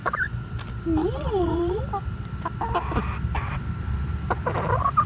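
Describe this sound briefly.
Backyard hens clucking close by in short, scattered calls.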